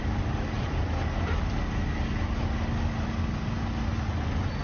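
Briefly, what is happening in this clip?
Engines of slow, jammed motorbike and truck traffic heard from a motorbike in the midst of it.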